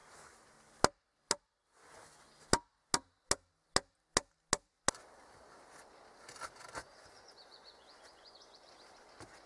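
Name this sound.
wood strikes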